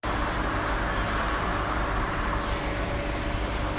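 Steady city street noise with a low rumble of road traffic, heard through a phone's microphone.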